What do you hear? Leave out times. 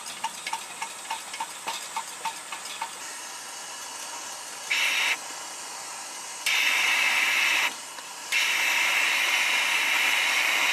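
Brass pressure lantern hissing as it burns.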